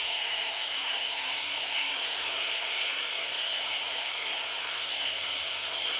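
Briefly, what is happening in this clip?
A retooled Black & Decker electric saw, used as a myofascial release massager (the "turbonator"), runs without a break.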